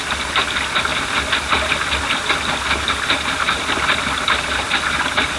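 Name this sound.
boat motor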